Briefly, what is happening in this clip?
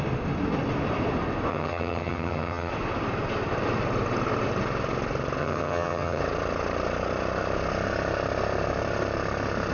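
Craftsman LT1000 riding mower's engine running steadily as it is driven along a sandy trail, with a freight train passing on the trestle overhead.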